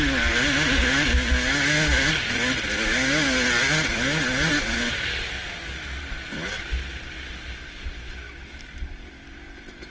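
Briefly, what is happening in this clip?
2005 Suzuki RM250 two-stroke motocross bike's engine revving up and down again and again as it is ridden hard through the gears, over a steady hiss.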